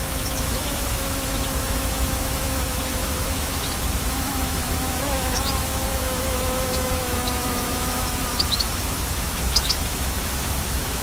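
A flying insect buzzing steadily, its pitch slowly sinking and wavering about halfway through. Faint short bird chirps come here and there, over a low wind rumble.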